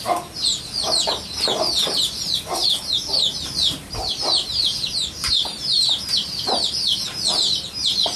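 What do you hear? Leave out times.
Chickens: a steady stream of rapid, high, falling peeps.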